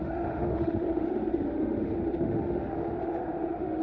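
A steady humming drone from a big Balinese kite's guangan hummer (a bow-string hummer) vibrating in strong wind, with wind rumbling on the microphone underneath.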